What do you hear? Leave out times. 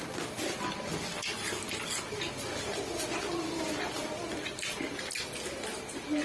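Close-up eating sounds of a person chewing rice and pork ribs eaten by hand: wet chewing with scattered sharp lip smacks and clicks.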